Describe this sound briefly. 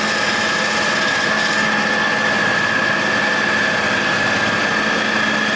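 John Deere 8100 tractor's six-cylinder diesel pulling a John Deere 946 MoCo discbine mower-conditioner as it cuts hay.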